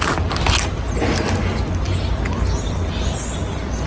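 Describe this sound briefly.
Cat eating from a plastic food tub.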